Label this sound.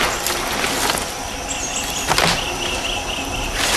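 forest ambience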